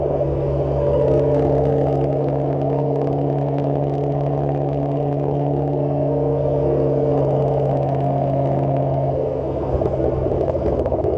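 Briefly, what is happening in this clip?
Exhaust of a 2008 Ford Mustang GT's 4.6-litre V8, running through GT500KR/FR500S mufflers while driving, with a steady drone at cruise.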